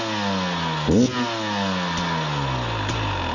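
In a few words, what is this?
motorcycle engine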